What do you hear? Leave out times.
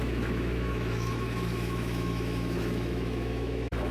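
Mahindra Max 25 XLT compact loader tractor's diesel engine running steadily under load while dumping and spreading gravel.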